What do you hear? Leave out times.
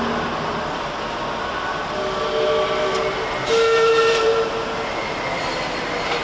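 Manchester Metrolink T68 light rail tram running.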